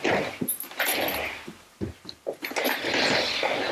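Classroom furniture being moved by hand: an upholstered ottoman shoved across carpet, giving two longer scraping rustles about a second and three seconds in, with scattered knocks and clicks.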